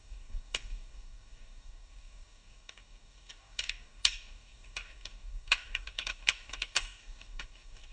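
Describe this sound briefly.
Irregular light clicks and knocks from a Nerf blaster and a body-worn camera being handled on the move.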